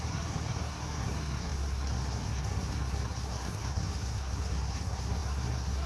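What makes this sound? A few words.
car engine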